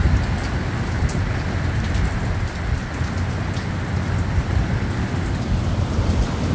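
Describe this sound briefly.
Steady rain with scattered sharp drop ticks, while gusty wind buffets the microphone with a low, uneven rumble.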